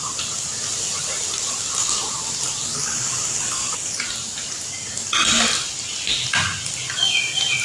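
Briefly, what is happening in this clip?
Breaded potato kababs sizzling in hot oil in a frying pan, with a steady faint hiss.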